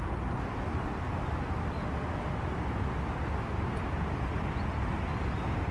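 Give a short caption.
Steady low outdoor rumble with no clear events.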